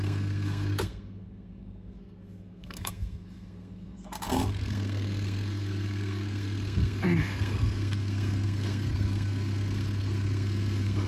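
Steady low electrical hum from a powered semi-automatic washing machine with its drain pump running while the spin motor stays still. The hum drops away for about three and a half seconds from just over half a second in, then returns, and a couple of knocks come a little past the middle.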